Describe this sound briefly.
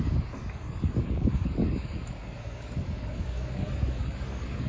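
A steady low rumble.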